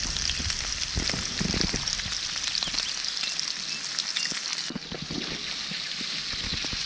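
Slices of pork belly (salo) frying in a pan: a steady sizzling hiss dotted with small crackling pops of the fat. The high hiss thins out about four and a half seconds in.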